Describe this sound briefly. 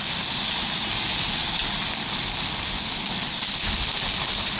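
Lamb rib chops searing on a hot griddle pan: steady sizzling of fat and meat, with occasional sharp pops of spitting fat.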